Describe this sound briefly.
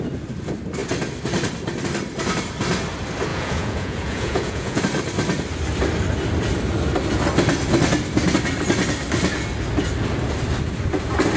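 Freight train of Herzog open-top hopper cars rolling past close by, the steel wheels clacking steadily over the rails.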